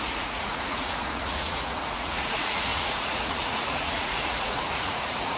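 Steady rushing outdoor street noise, with a low rumble that fades out about four seconds in.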